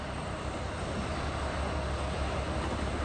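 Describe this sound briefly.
ChME3 diesel-electric shunting locomotive's six-cylinder diesel engine running under load with a deep rumble as it approaches and passes, growing louder.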